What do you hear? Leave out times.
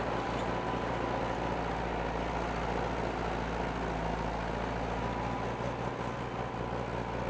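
Small crawler bulldozer's diesel engine running steadily, with a steady high whine over the engine note.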